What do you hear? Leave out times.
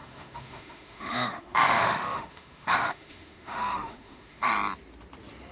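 African geese honking.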